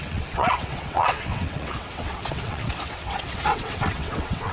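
A dog barks twice in quick succession, two short sharp barks about half a second apart, around a second in.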